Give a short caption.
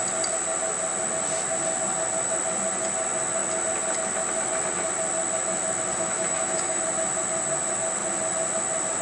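Metal lathe running steadily at low speed while a cutter turns the steel pole piece of a loudspeaker magnet. An even machine whine with a thin high tone held above it.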